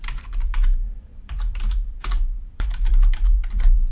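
Typing on a computer keyboard: irregular keystrokes, with a low rumble underneath.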